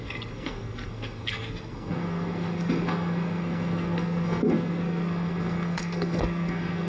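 A steady electric appliance hum starts about a third of the way in and keeps going, with a few sharp clicks and knocks over it about halfway through.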